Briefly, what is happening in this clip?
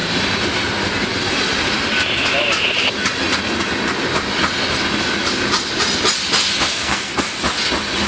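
Freight cars of a coal train rolling past at speed.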